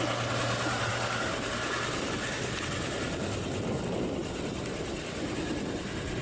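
The 1958 Chevrolet Apache's 235 cubic-inch Blue Flame inline-six running steadily.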